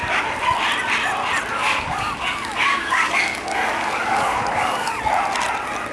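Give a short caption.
Three-week-old Shiba Inu puppy whimpering and yipping: short high whines that rise and fall in pitch, scattered irregularly.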